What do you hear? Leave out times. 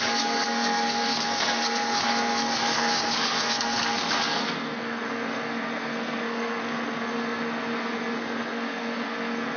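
MIG welder's arc crackling and hissing in two runs while welding up steel.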